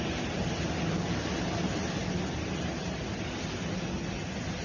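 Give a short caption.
Steady, loud roar of torrential rain and floodwater, with a low steady hum underneath.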